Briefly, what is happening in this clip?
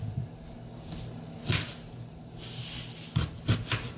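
Small kitchen knife scraping and peeling the skin off a fresh ginger root over a wooden cutting board, with a few sharp clicks and knocks.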